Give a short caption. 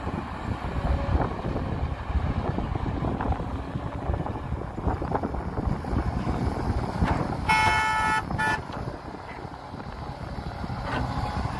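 Heavy diesel machinery working.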